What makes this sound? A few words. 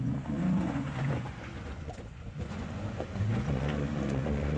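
SUV engine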